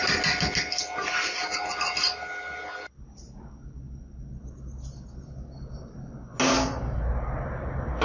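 Rapid ringing metal-on-metal taps on the freshly welded steel jaw of a homemade welding clamp, for about three and a half seconds. Then, over a low hum, three sharp metal knocks as the finished square-tube clamp is handled and set down on a steel worktable.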